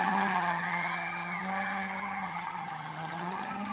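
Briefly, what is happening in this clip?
A rally car's engine held at high, fairly steady revs as the car drifts sideways, with tyres skidding and squealing.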